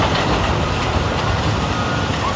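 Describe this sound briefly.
Caterpillar 395 excavators' diesel engines running under load alongside idling haul trucks, with rock clattering and crunching as the buckets dig and dump into the trucks' beds.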